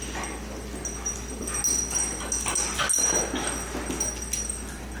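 Dogs play-fighting: scuffling, with short dog whimpers and yips. The loudest cluster of sharp sounds comes around two to three seconds in.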